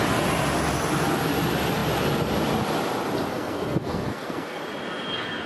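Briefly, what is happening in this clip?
Airbus A320 jet engines at takeoff thrust: a steady, loud roar as the airliner rolls down the runway and climbs out.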